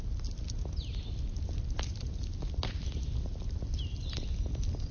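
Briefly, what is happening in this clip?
Wood fire burning.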